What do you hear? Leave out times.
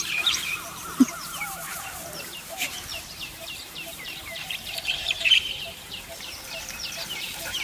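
Birds chattering, heard faintly in about half a dozen short bursts of rapid high notes with quiet between them.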